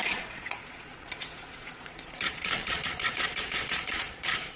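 Steel spoon scraping and clinking against a steel bowl, knocking thick ground green-chilli and onion paste out into a pan. There are a few clinks at the start, then a fast run of scrapes and clinks from about halfway until near the end.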